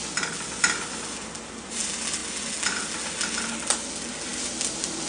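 Halved eggplant frying in vegetable oil in a frying pan: a steady sizzle with scattered small crackles and pops.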